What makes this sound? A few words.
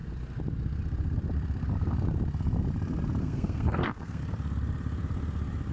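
motorcycle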